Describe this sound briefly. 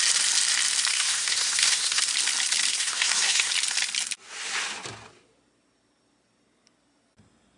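Granola clusters poured from a box into a paper bowl.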